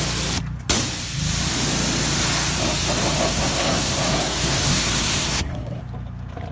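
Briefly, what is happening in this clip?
Kranzle K1322TS electric pressure washer spraying: the loud, steady hiss of its high-pressure water jet blasting a tire and wheel well.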